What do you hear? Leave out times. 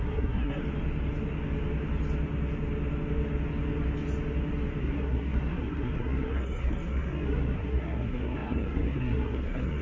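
Class 159 diesel multiple unit heard from inside the passenger coach at speed: a steady rumble of wheels on rail with a constant low drone from underneath.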